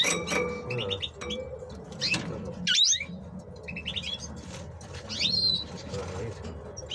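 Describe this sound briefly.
Male European goldfinch singing: a run of quick, high twittering notes that sweep up and down, in short phrases with brief gaps.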